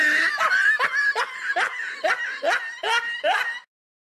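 A person laughing loudly in a rapid string of high 'ha' pulses, about four a second, each dropping in pitch, stopping shortly before the end.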